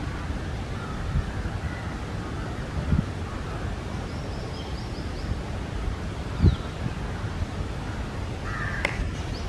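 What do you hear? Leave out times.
Scattered bird calls over a steady low outdoor rumble.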